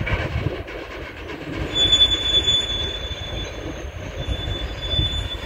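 Freight train wagons rolling with a steady rumble and clatter. A high-pitched wheel squeal comes twice, about one and a half seconds in and again about four seconds in, each lasting a second or so.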